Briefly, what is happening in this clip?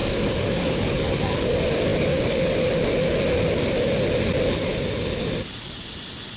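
CNC milling machine's end mill cutting into a wooden blank, a steady noisy cutting sound over a constant hiss.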